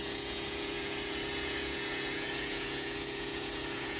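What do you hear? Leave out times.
Stanley electric pressure washer running with a snow foam lance, its motor hum and the hiss of the foam spray together.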